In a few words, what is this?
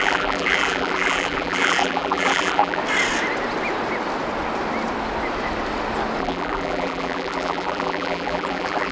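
crow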